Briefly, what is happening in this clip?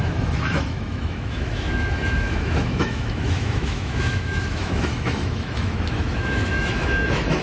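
Double-stack intermodal container cars of a freight train rolling past: a steady low rumble of steel wheels on rail with irregular clacks.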